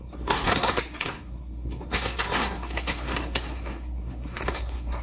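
Rapid clicking and rattling in several short bursts, from a spoon and spice container being handled while chilli powder is measured out by the tablespoon.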